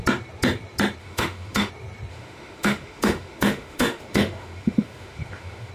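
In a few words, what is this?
hammer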